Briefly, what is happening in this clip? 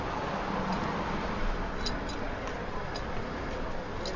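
Busy city street ambience: an indistinct murmur of passers-by talking, footsteps and scattered sharp clicks, over a steady low rumble of traffic.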